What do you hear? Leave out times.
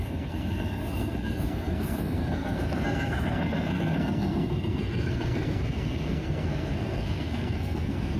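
Double-stack intermodal well cars of a freight train rolling past close by: a steady, loud rumble of steel wheels on the rails.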